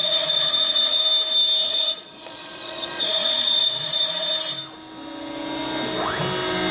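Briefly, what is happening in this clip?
CNC router cutting a speaker-box brace at 200% speed.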